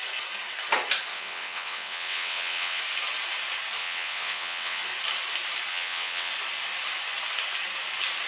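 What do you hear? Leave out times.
Panko-breaded salmon shallow-frying in oil in a frying pan: a steady sizzle with scattered sharp pops and crackles.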